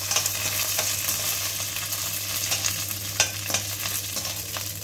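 Mustard seeds, chana dal, chillies, curry leaves and cashews sizzling in hot oil in a stainless steel kadai, stirred with a steel spatula that scrapes and clicks against the pan, the sharpest click about three and a half seconds in.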